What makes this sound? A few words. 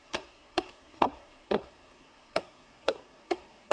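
wood chopping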